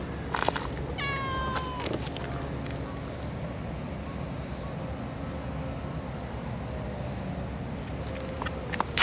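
Brown tabby-and-white cat giving one short meow, about half a second long, roughly a second in. A few sharp clicks near the end.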